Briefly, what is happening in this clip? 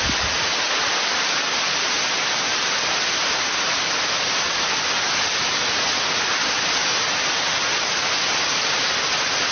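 Heavy, steady rain falling, a dense, even hiss.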